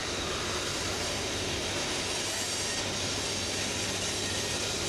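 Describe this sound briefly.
Heavy loaded coal train crawling upgrade on curved track: steel wheels rolling and squealing on the rails.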